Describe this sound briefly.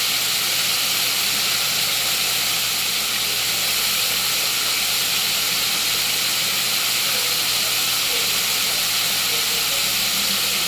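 Breaded chicken wings shallow-frying in hot oil in a cast-iron pan: a steady, even sizzle.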